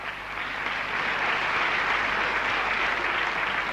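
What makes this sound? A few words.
audience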